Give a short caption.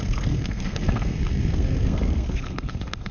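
Mountain bike descending a dirt trail: wind rushing over the microphone, tyres rolling and the bike rattling over bumps.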